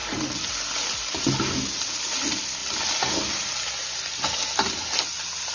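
Julienned carrots and shredded chicken sizzling in hot oil in a pot while being stirred with a slotted spatula, which scrapes against the pot several times at irregular moments over a steady hiss.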